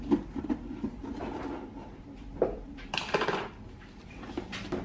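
Scissors slitting packing tape on a cardboard box, with clicks, taps and scraping of the cardboard, then a half-second tearing sound about three seconds in as the tape is pulled loose.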